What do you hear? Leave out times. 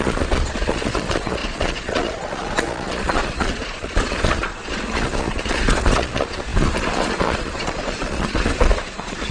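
Intense Tazer MX Pro electric mountain bike rolling down a dirt forest trail: tyre noise over dirt and roots with frequent irregular rattles and knocks from the bike over bumps, and a constant low rumble.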